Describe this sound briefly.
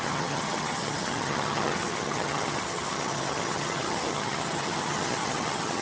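Steady hiss of compressed air from an airbrush spraying paint, over a steady mechanical drone.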